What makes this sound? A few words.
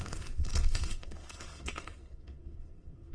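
pack wrapper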